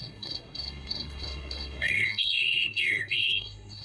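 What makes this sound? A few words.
thrush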